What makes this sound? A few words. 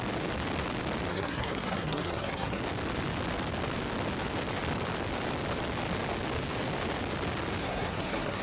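motorcycle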